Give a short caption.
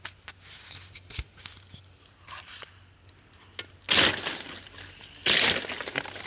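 Leaves, vines and twigs rustling and crackling as someone pushes through dense undergrowth.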